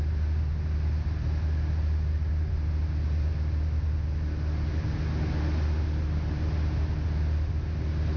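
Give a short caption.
A Beechcraft Musketeer's piston engine and propeller drone steadily, heard inside the cabin in flight with a rush of air.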